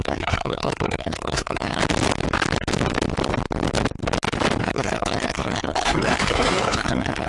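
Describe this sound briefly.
Strong storm wind buffeting the camera microphone, a loud, continuous rushing noise broken by many brief dropouts.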